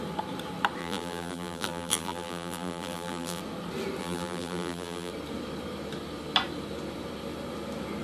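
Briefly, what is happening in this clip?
Fuchka dough being rolled out with a white pipe rolling pin on a flour-dusted wooden board: a steady rubbing rumble, broken by occasional sharp knocks of the pin against the wood.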